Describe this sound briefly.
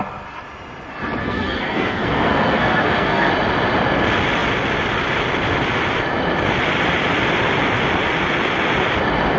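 Wind rushing over the camera microphone in tandem paraglider flight, loud and steady.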